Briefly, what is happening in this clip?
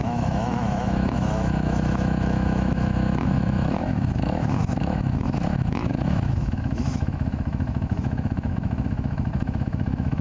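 Dirt bike engines.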